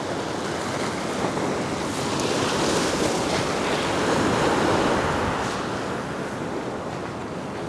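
Ocean surf washing over a flat rock ledge: a steady rush of white water that builds to a peak around the middle and eases off near the end.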